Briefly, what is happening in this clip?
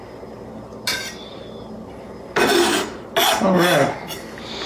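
Knife chopping a bell pepper on a cutting board.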